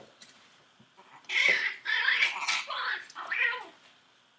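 Young Chihuahua puppies, about six weeks old, letting out a string of high-pitched yelps and squeals for about two seconds, starting about one and a half seconds in.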